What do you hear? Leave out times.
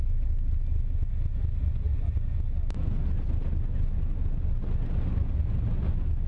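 Steady, loud low rumble of wind and vessel noise at sea, with three short clicks where the shots change.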